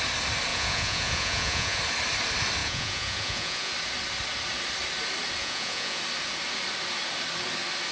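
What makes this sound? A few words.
steam locomotive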